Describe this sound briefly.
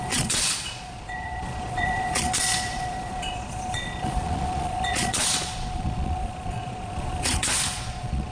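AEA Precision SF Standard .22 PCP air rifle firing in semi-auto.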